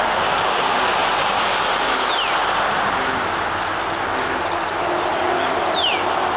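Songbirds singing in the trees around the lake: high rapid trills and, twice, a short downward-slurred note. Under them runs a steady even rushing noise.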